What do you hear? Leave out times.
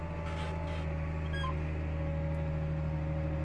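John Deere 8400 tractor's six-cylinder diesel engine running steadily under load while pulling a grain drill, a steady whine riding over the low drone.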